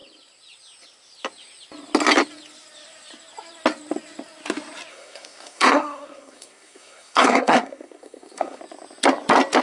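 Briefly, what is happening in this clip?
Two cleavers chopping raw pork into mince on a wooden cutting board. A few separate knocks come first.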